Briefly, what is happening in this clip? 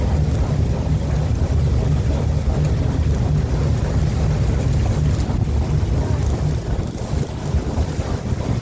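A fishing boat's engine running steadily under wind buffeting the microphone.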